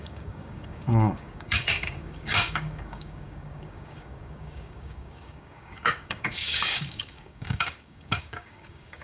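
Shaving lather being worked on the face during a wet shave: a few sharp clicks and knocks early on, then two short wet swishing bursts, each about half a second long.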